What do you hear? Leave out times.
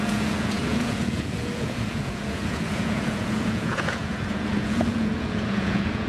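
Volvo tracked excavator's diesel engine running steadily under load as its hydraulic demolition shears work, with a higher hum that comes and goes.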